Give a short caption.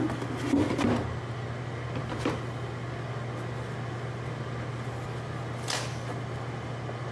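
A cardboard camera box being handled.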